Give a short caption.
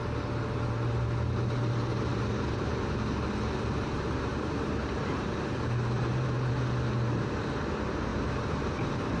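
Diesel engine of a large P&H crawler piling rig running steadily.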